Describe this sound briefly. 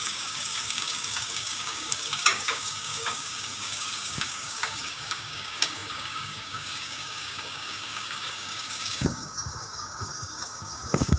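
Chopped onion and capsicum sizzling in hot oil in a kadhai, stirred with a spatula that clicks and scrapes against the pan.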